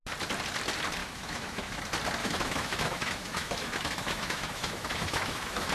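Hailstorm with heavy rain: hailstones pelting down in a dense, continuous clatter of hard impacts over the hiss of rain. It starts abruptly just after the beginning.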